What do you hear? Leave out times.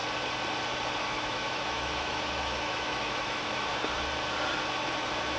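Elegoo Neptune 2 FDM 3D printer running while it extrudes filament from its hot nozzle: a steady whir from its cooling fans with a few faint steady hum tones.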